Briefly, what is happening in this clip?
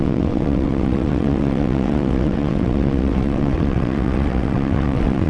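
Yamaha WR250R's single-cylinder four-stroke engine running steadily under way.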